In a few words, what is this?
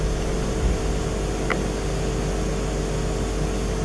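dog paws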